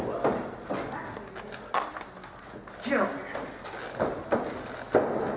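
Indistinct talking in a large, echoing hall, with a few sharp knocks, one about two seconds in and another near the end.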